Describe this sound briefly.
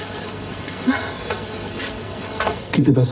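A woman crying.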